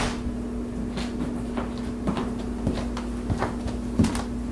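A brief whoosh at the start, then a steady low hum with scattered light knocks and clicks of household objects being handled and moved about.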